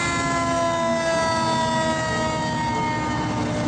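Fire truck siren sounding as the ladder truck drives past: one long tone sliding slowly down in pitch, over the rumble of the truck's engine.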